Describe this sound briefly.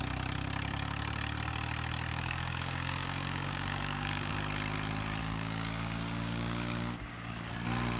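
John Deere 5210 tractor's three-cylinder diesel engine running steadily, heard from the driver's seat while it pulls a cultivator through the field.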